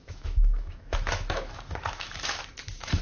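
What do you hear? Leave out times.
Plastic wrapper of a trading-card pack crinkling and tearing as it is opened by hand, in irregular bursts, with a few low thuds of things set down on the table.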